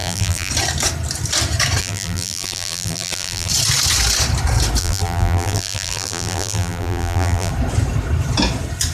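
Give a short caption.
Aluminium foil crinkling and rustling as it is folded and pressed down over dishes in a frying pan, in irregular crunchy bursts. A steady low hum runs underneath.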